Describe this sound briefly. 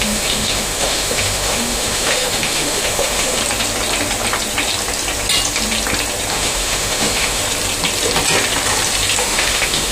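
Marinated, flour-coated chicken pieces deep-frying in hot oil in a pan, a faint steady crackling sizzle. A few sharp clicks come from the metal slotted spoon touching the pan as the pieces are stirred.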